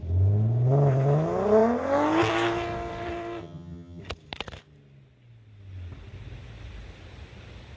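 BMW B58 turbocharged inline-six exhaust note as the car accelerates away: the pitch climbs steadily for about two seconds, holds briefly, then falls and fades as it pulls off. Two sharp cracks come about four and four and a half seconds in, then a faint low rumble is left.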